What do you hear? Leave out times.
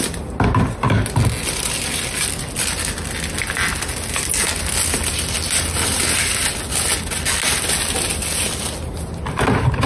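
Plastic grocery packaging crinkling and being torn open, broken by scattered sharp knocks as plastic baskets and packaged items are set down on a shelf.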